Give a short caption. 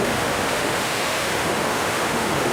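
Loud, steady rush of freefall wind on a skydiving camera's microphone.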